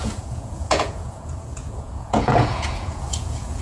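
Two short clicks from a Ruger Max-9 pistol, its trigger pulled slowly through the take-up with a trigger pull gauge in a dry-fire test. The first click comes about a second in; the second, louder one comes a little after two seconds.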